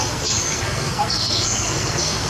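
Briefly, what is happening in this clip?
Outdoor animal ambience: many short, high chirps and squeaks scattered throughout over a faint steady low hum.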